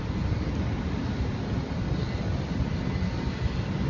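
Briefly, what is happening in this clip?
Steady low rumble of a bicycle ride over paving stones: wind buffeting the handlebar-mounted microphone, mixed with the tyres rolling on the pavers.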